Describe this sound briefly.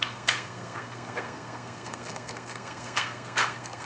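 Footsteps and paper handouts rustling as they are passed out, with a few sharp taps, over a low steady hum.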